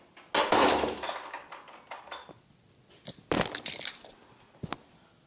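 Handling noise from a covered phone microphone: two bursts of rustling and rubbing, the first the loudest, then a single sharp click about four and a half seconds in.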